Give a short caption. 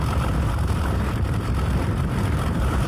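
English Electric 12SVT diesel engine of a Class 31 locomotive working steadily as the train runs along, heard from the cab side window.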